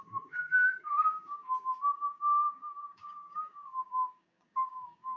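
A tune being whistled: a run of clear held notes that glide from one pitch to the next, with a short break near the end.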